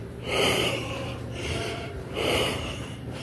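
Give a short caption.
A person breathing hard while climbing stairs.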